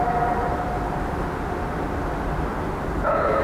Dikkaldırım Mahallesi, Büklüm Cd., Osmangazi/Bursa, Turkey - morning prayer
waking up with a special morning prayer.
16 July, 04:48